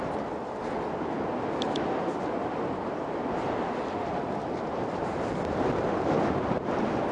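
Steady wind rush on the microphone of a camera riding along on a moving electric unicycle, mixed with rolling noise from the ride. Two brief high chirps come about one and a half seconds in.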